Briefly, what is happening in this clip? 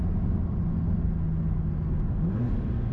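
Full-bolt-on BMW F80 M3's twin-turbo inline-six, heard from the cabin, running steadily.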